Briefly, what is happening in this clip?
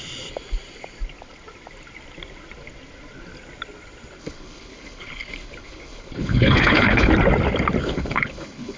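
A scuba diver breathing underwater through a regulator: short hissing inhalations through the demand valve alternate with three bursts of exhaled bubbles.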